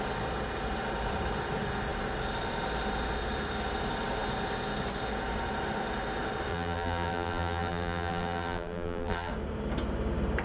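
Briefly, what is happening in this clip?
Tsugami BU26-SY Swiss-type CNC lathe running through its machining cycle.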